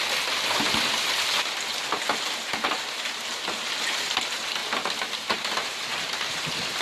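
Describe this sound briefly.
Heavy hailstorm: small-to-medium hailstones and rain pelting terracotta roof tiles and paving, a dense steady hiss full of sharp individual ticks.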